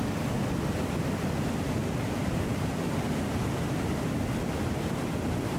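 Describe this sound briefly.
Whitewater river rushing over boulders: a steady, even rush of water.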